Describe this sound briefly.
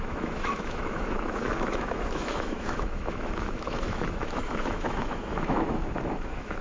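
Electric mountain bike descending a loose, dry dirt trail: tyres crunching and sliding over loose gravel, with frequent knocks and rattles from the bike over bumps.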